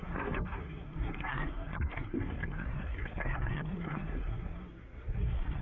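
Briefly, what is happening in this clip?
Sounds on board a small bamboo fishing raft at sea: water slapping and rumbling around the hull, with scattered knocks and clicks of gear being handled on the wood.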